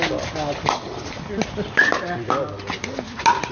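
Pickleball rally: paddles hitting the hollow plastic ball with sharp pops, about six at irregular intervals, the loudest close together about two seconds in. Quieter voices sound underneath.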